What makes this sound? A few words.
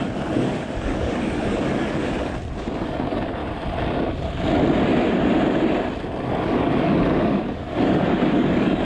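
snowboard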